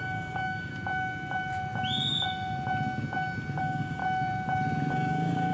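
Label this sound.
crossing bell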